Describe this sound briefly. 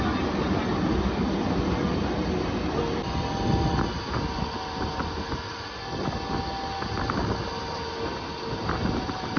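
Mumbai suburban local train running on the rails: a steady rumble with irregular knocks from the wheels and a few held humming tones.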